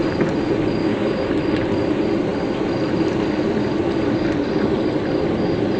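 Besan sev frying in a large kadhai of hot oil: steady sizzling and bubbling of the oil.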